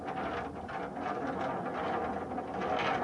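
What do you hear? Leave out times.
A marble rolling down a wooden spiral ramp: a continuous clattering rumble that grows louder as the marble picks up speed. It sounds like an old wooden roller coaster.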